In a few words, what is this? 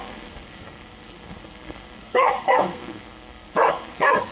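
dog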